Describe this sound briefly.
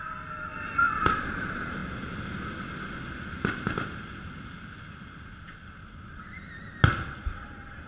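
Aerial firework shells bursting: about a dozen sharp booms spread out.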